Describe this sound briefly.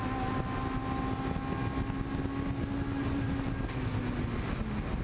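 Honda Civic Type R (EP3) race car's 2.0-litre four-cylinder engine running hard at racing speed. It holds high revs.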